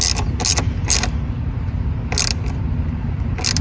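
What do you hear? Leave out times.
Hand ratchet wrench clicking in short, spaced strokes as it tightens the clamp nut on a car battery's negative terminal.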